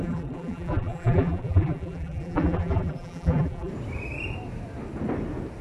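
Aerial firework shells bursting in a rapid, irregular string of deep booms, each rumbling out into the next.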